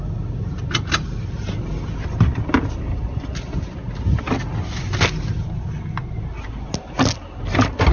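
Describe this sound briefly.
Car engine idling with a steady low hum, heard from inside the cabin. Scattered sharp clicks and knocks sound over it.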